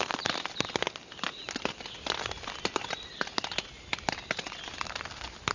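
Rain on a tarp shelter: a steady hiss of rainfall with irregular drops tapping sharply on the fabric overhead.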